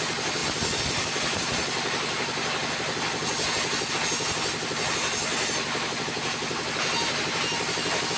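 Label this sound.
circular saw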